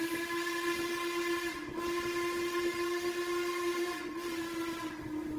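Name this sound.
steam whistle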